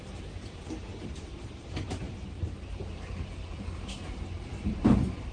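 Steady low rumble in a jet bridge, with scattered light knocks of footsteps on its floor and one louder thump about four and a half seconds in.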